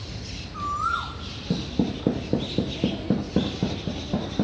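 Animal calls: a single short whistle-like call about a second in, then a quick run of short, evenly spaced notes, about three a second.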